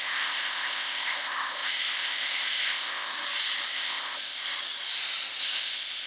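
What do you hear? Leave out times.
Pressure pot sandblaster blasting dry sand from its nozzle onto a rusty brake drum: a loud, steady hiss of compressed air and grit.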